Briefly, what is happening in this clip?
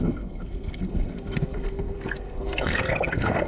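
Underwater water noise picked up by a freediver's action camera.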